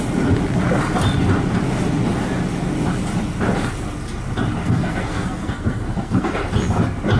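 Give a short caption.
KiHa 200 series diesel railcar running, heard from inside the passenger cabin: a steady engine drone and low rumble, with wheels clacking over rail joints now and then.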